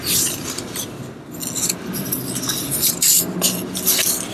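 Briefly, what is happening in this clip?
Small scraps of sandpaper rubbed by hand against the wooden scales of a straight razor.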